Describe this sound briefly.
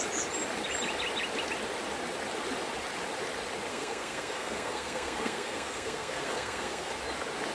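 Shallow mountain river running fast over stones, a steady rushing and babbling of water. A few short, high bird chirps and trills come through now and then.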